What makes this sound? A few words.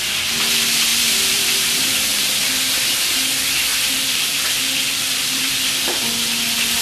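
dog eating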